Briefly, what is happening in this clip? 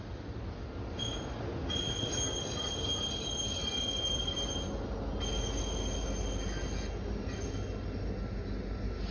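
Coal train hopper cars rolling by on a curve, steel wheels squealing in several high, steady tones that start and stop over a continuous low rumble.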